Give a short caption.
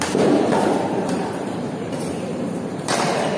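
Badminton rackets striking a shuttlecock during a doubles rally: about six sharp hits at uneven intervals.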